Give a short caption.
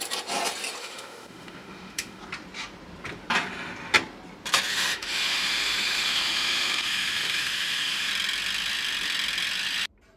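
Crinkling and rustling of plastic film as individually wrapped melting-cheese slices are peeled open, with scattered clicks and knocks.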